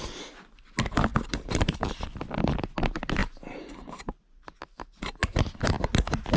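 Handling noise from the camera being picked up and repositioned: scraping, rubbing and clicks against the microphone, in two spells with a short lull about four seconds in.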